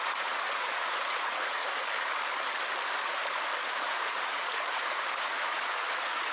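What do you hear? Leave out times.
Small forest stream splashing down a short cascade over rocks and a fallen log, a steady, even rush of water.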